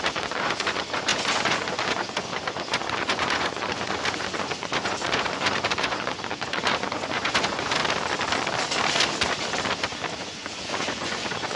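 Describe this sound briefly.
Passenger train running at speed, heard from an open doorway: steady rumble and rattle of the wheels on the rails, with many short sharp clacks and heavy wind buffeting on the microphone.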